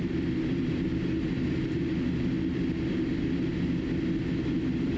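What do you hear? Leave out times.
Cabin noise of a Boeing 787-8 taxiing: a steady low hum from the idling GEnx-1B turbofans and the cabin air, with no change in level.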